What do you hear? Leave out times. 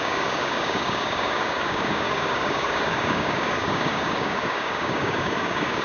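Kubota M6040SU tractor's four-cylinder diesel engine running steadily under load as it pulls a cultivator through deep mud and water.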